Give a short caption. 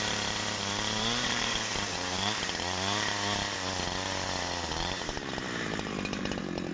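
Holzfforma G372xp two-stroke chainsaw with a 28-inch bar and crosscut chain ripping lengthwise through a log to cut a thin board.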